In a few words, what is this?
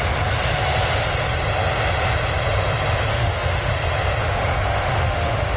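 jet airliner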